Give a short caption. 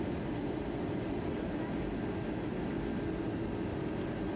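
Steady cabin noise inside an Airbus A320-232 descending toward landing: the low drone of its IAE V2500 turbofan engines and rushing airflow, with a constant hum underneath.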